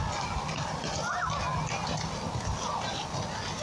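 Horses moving about on muddy ground: faint, scattered hoof steps and soft thuds. There is one short high call about one and a half seconds in.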